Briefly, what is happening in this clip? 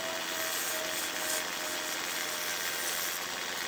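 Lathe-turning tool cutting the outside of a large jacaranda bowl spinning on a wood lathe: a steady hiss of shavings coming off over the lathe's hum, swelling and easing as the cut goes on.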